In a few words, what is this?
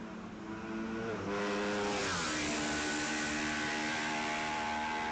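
motorcycle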